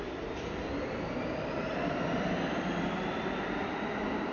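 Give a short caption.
R46 subway train accelerating away on the far track, its traction motors whining and rising steadily in pitch over the rumble of the wheels on the rails, echoing around the underground station.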